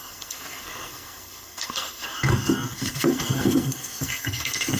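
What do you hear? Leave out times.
Hands taking hold of and moving two plastic LED light bars on a wooden table.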